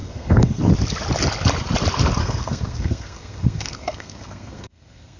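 Small waves lapping and splashing on a sandy, pebbly shore, with wind buffeting the microphone. The sound fades and then cuts off abruptly about four and a half seconds in, leaving only a faint hiss.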